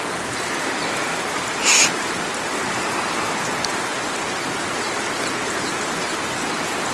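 Steady rush of flowing stream water, with a brief, louder rustling burst about one and a half seconds in.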